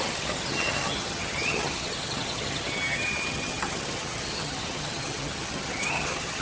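Woodland birds calling: short chirps and brief whistled notes come and go over a steady faint hiss, with one sharp click about three and a half seconds in.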